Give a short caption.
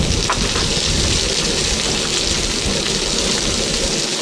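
Twigs burning in a small folding metal wood camp stove under a cooking pot, with a steady crackling hiss. Wind gusts on the microphone.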